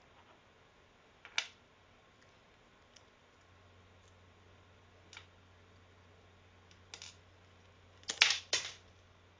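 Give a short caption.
Small metal gearbox parts of a cordless drill (gear rings, planet gears and screws) clicking and clinking as they are handled and set down on a wooden bench. The clicks are scattered.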